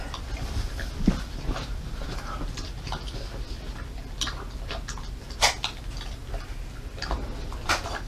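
Dog eating steak and rice off a ceramic plate: quiet chewing and licking broken by a few sharp clicks of teeth and food against the plate, the loudest about five and a half seconds in and again near the end.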